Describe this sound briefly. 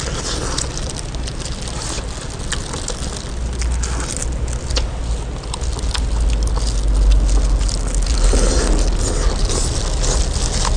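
Close-miked chewing and biting of honey-roasted chicken, with scattered crunches and clicks as the meat is torn and eaten, over a steady low rumble.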